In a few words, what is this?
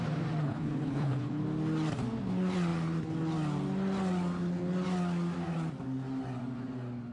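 race car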